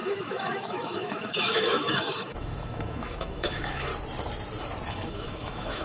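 A metal spoon stirring and scraping thickening milk rabdi round a stainless steel pot, with three sharp clinks of the spoon against the pot about two seconds apart.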